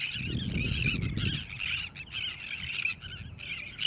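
A flock of birds screaming, many squawking cries overlapping at once, with a low rumble under them for the first second and a half.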